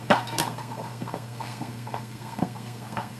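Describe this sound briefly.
Hard plastic ring-shaped cat toy clicking and knocking as a Westie puppy noses, pushes and tips it over.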